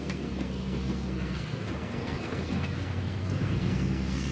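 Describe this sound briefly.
Budd Rail Diesel Cars (an RDC-3 and RDC-1) running up to a grade crossing on their diesel engines and sounding a multi-tone horn in the crossing signal: long, long, short, long.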